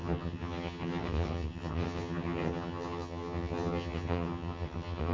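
Wind buffeting a GoPro's microphone during a fast mountain-bike descent, with the bike's tyres and frame rattling and clicking over a rough trail.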